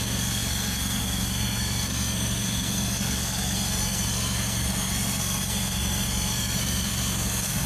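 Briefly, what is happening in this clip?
Pressure washer's engine and pump running steadily with a low pulsing hum, under the hiss of the water jet spraying from the wand.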